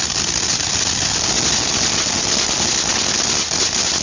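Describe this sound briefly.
Ground fountain fireworks hissing steadily as they spray sparks, with light crackling throughout.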